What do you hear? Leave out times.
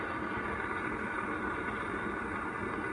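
Gas grill burner running steadily, a constant hiss under a sausage cooking on the grate.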